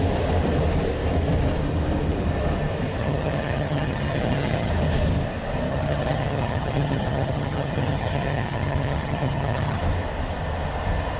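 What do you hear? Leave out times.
Passenger train running along the line, heard from inside the carriage: a steady rumble of wheels on the rails and carriage noise.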